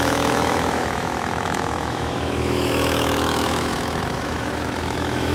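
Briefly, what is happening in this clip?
Racing go-kart engines running as several karts lap the track, rising and falling in pitch and swelling louder several times as karts pass close.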